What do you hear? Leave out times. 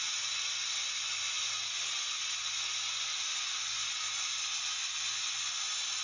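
Athirappilly waterfall in heavy flow, a steady rushing hiss of falling water with no breaks.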